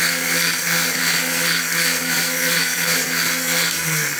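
Kunray MY1020 3000 W brushless motor, driven by a Fardriver ND72260 controller, running on the stand-mounted ATV with a steady electric whine that swells and fades about twice a second. Just after 4 s the pitch jumps briefly, then drops lower. This is the throttle fault that recurs with the replacement controller.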